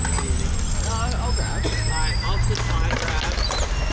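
Young voices talking and calling out indistinctly at a distance, over a low rumble, with a few sharp clacks about three seconds in.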